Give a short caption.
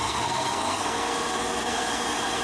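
Ford FW-60 articulated four-wheel-drive tractor's diesel engine running steadily under load as it tows a red silage trailer through mud. A high whine rides over the engine, and the engine's pitch shifts a couple of times.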